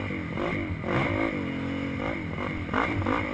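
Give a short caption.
Dirt bike engine revving up and down over and over as the throttle is worked on a rough trail, with a few sharp knocks from the bike over rough ground.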